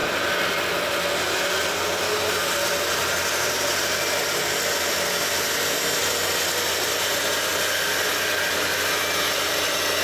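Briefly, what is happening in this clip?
Large band saw cutting a hickory axe-handle blank: the motor's steady hum under the hiss of the blade through the wood.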